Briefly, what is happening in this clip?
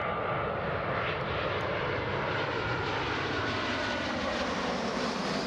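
Airbus A320-family jet airliner on final approach, gear down, passing low overhead: loud steady jet engine noise with a whine.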